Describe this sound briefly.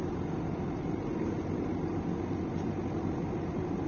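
Steady cabin noise of a jet airliner flying above the clouds: a constant low rumble of engines and rushing air, heard from inside the cabin.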